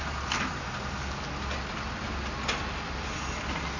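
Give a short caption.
Plastic bucket of a Bruder CAT toy excavator scraping and clicking in loose gravelly soil a few times as it digs, over a steady low rumble.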